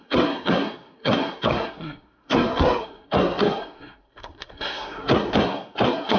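Rapid string of Glock pistol shots fired at targets, mostly in quick pairs, about a dozen and a half shots with two short pauses.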